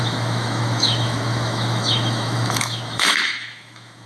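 One shot from a Ruger Vaquero .45 Colt single-action revolver, fast-drawn from the holster, about three seconds in, with a short ring-out after it.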